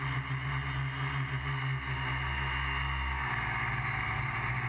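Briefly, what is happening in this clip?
Electric motors and propellers of a MikroKopter QuadroXL quadcopter, heard close up from on board: a steady buzzing hum whose pitch rises and falls as the motors change speed to hold and steer the aircraft.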